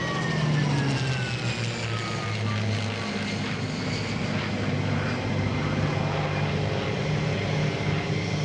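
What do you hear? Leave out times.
A-10 Thunderbolt II's twin General Electric TF34 turbofans, flying with a P-51 Mustang, passing overhead.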